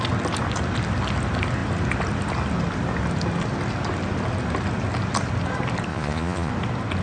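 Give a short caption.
Two cats eating wet cat food: soft, wet chewing and smacking, with many small irregular clicks.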